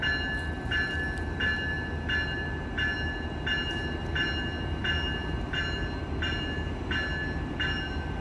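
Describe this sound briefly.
Siemens Charger diesel locomotive running with a steady low rumble.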